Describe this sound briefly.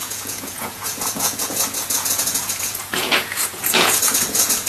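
Baby rabbits munching watermelon rind held out to them by hand: crisp crunching in quick runs of small clicks, starting and stopping again and again.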